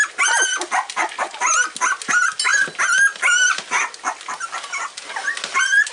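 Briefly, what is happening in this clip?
Four-week-old Parson Russell Terrier puppies whimpering and whining: a rapid string of short, high, rising-and-falling calls.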